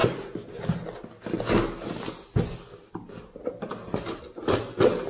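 Cardboard shipping box being opened by hand: an irregular run of rustling, scraping and sharp knocks of cardboard and packing material.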